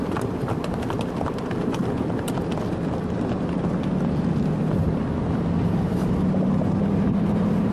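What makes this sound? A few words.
horse hooves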